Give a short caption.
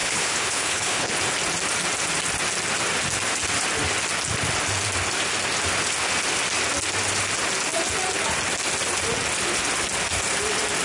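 Steady rain falling on garden plants and bare soil: an even hiss dotted with the patter of single drops.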